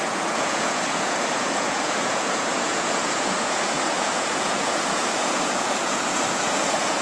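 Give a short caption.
A wide river running fast over shallow rapids: a steady, even rush of water.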